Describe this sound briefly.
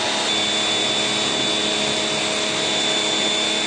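Electric pressure washer running steadily, its motor and pump humming under the hiss of the water jet on a pebble-stone floor.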